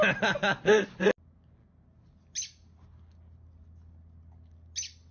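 Laughter that cuts off abruptly about a second in. Then a rosy-faced lovebird gives two short, shrill chirps a couple of seconds apart.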